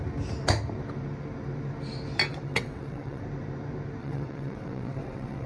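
Cookware and kitchen utensils clinking: four short knocks, the loudest about two seconds in, over a steady low hum.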